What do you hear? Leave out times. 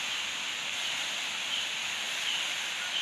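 Steady rushing of a river in flood, its muddy water overflowing into the surrounding yards.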